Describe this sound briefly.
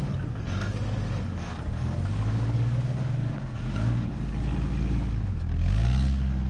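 A 4x4 SUV engine revs up and down repeatedly as the vehicle crawls at low speed over an off-road trail obstacle, with scattered sharp clicks and knocks.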